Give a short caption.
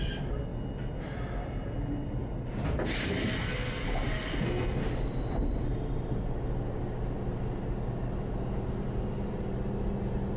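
Keikyu 1500-series commuter train standing at a platform.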